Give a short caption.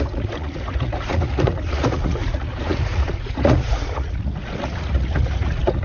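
Wind buffeting the microphone with a steady low rumble, while rough water splashes and slaps against a kayak in irregular knocks and splashes.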